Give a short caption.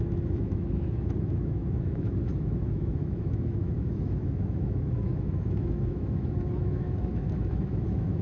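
Steady cabin noise of an Airbus A320-214 in flight, heard from a passenger seat: the hum of its CFM56-5B engines and the rush of air over the fuselage, with faint engine tones drifting slowly up and down in pitch.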